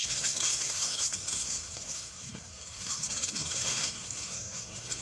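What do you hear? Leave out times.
Dry leaf litter rustling and crackling as young macaques scamper and scuffle over it.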